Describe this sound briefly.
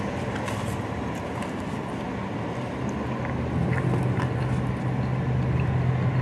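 Steady low outdoor background hum.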